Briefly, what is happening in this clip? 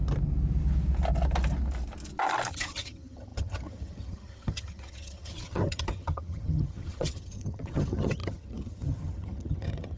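Inside a pickup truck's cab, the engine runs with a steady low rumble.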